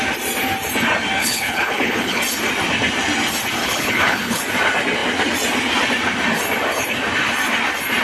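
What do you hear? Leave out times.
An EMU local train and an express train passing close by at speed.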